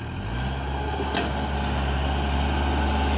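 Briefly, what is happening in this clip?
Kubota L5018 tractor's diesel engine working under load while its front dozer blade pushes soil.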